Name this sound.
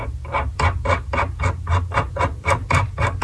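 drill chuck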